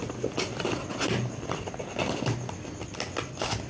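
A cardboard box being closed by hand: its top flaps folded and tucked shut, giving a string of light taps and scrapes, the sharpest about a second in.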